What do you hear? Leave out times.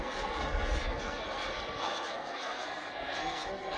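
Radio-controlled model jet flying past in the air: a steady, high engine whine made of several pitched tones that drift slightly in pitch as it passes.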